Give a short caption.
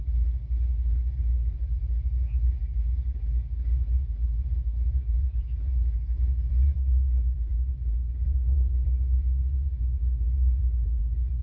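1967 Dodge Coronet station wagon's engine running steadily as the car crawls along, a deep even low sound heard from inside the car.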